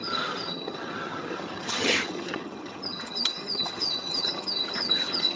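A small songbird calling in a quick series of short, high, downward-gliding chirps, about four a second, heard near the start and then steadily from about two and a half seconds in. About one and a half seconds in there is a single brief rustle or scuff.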